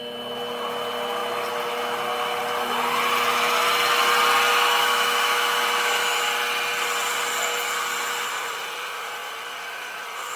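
Small metal lathe running, its drive giving a steady whine, with the noise of the cutting tool facing the end of a metal rod and peeling off chips. The cutting noise swells in the middle and eases after about eight seconds, when part of the whine drops out.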